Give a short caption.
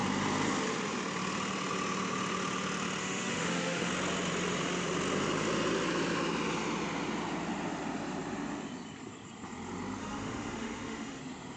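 JCB backhoe loader's diesel engine running under load as the front bucket pushes and levels sand, its engine speed rising and falling.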